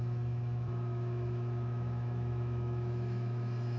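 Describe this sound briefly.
Steady low hum of an electric motor running in a machine shop.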